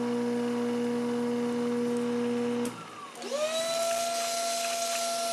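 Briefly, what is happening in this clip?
Milling machine running steadily as a 1/4-inch four-flute end mill makes a pass along a slot in a steel bar.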